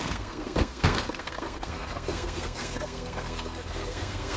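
Household rubbish and clutter being handled and shifted during a house clearance: rustling and clattering, with two sharp knocks about half a second in. A steady low hum runs underneath from about one and a half seconds in.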